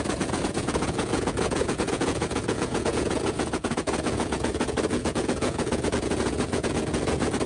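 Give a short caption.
Toyota MK4 Supra's turbocharged 2JZ inline-six held at revs on rolling anti-lag, its exhaust firing a rapid machine-gun string of loud bangs and pops over the engine note.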